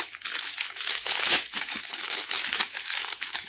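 Thin clear plastic packaging bag crinkling as it is crumpled and pulled open by hand: a dense, unbroken crackle.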